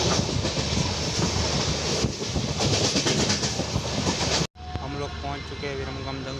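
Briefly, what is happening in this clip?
A passenger train running at speed, heard from an open coach doorway: wheels clattering on the rails with rushing wind.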